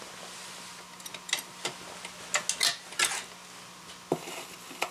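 RCA 45 rpm record changer cycling: a quick run of mechanical clicks and clacks, then a single thump about four seconds in as a record drops onto the turntable, over a steady low amplifier hum.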